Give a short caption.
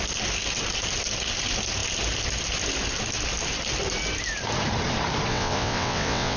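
Steady rain falling.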